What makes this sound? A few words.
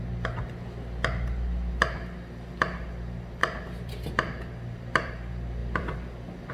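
knife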